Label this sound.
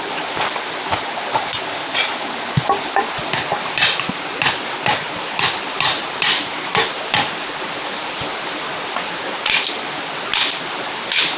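knocking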